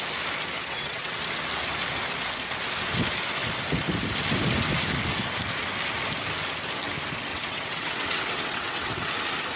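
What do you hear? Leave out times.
Heavy rain pouring steadily, a dense unbroken hiss.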